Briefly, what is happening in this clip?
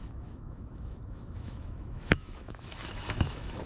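A landing net being handled in a boat.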